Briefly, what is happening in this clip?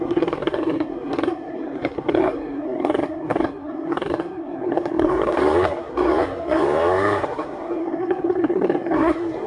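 Dirt bike engines running at low revs on a rocky trail climb.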